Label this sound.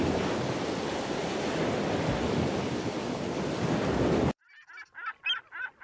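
birds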